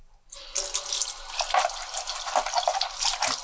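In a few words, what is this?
running water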